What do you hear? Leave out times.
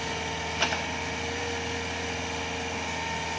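Hitachi Zaxis 48U mini excavator's Yanmar 4TNV88 four-cylinder diesel running steadily while the machine digs, with sharp knocks now and then as it works.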